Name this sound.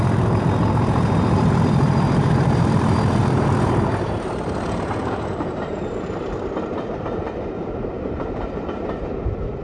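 diesel locomotive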